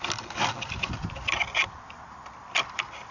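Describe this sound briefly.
Hard plastic clicks, rattles and knocks as a Skoda Fabia's hazard light switch and dashboard vent trim are handled and pressed into place.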